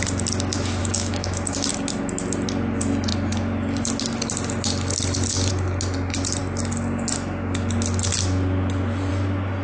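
Crinkling and crackling of the paper-and-adhesive tape of a strip of ceramic disc capacitors as the parts are pulled free by hand: a quick, irregular run of sharp little crackles that dies away about eight seconds in. A steady low hum sits underneath.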